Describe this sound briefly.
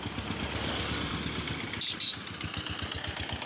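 A small engine passing close by.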